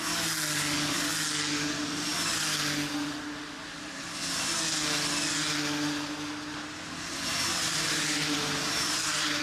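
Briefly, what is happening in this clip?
Racing cars passing one after another at speed, each going by as a loud swell of engine and exhaust noise over a steady engine drone from the circuit.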